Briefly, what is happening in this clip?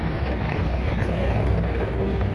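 Sports car engines idling, a steady low rumble.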